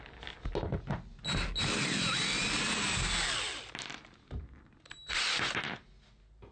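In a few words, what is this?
drill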